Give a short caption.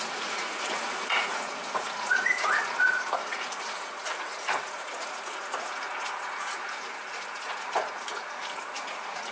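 Tomato sauce and ground beef sizzling in a hot saucepan just after the sauce is poured in, the sizzle slowly dying down. A wooden spoon stirring knocks and scrapes against the pan now and then.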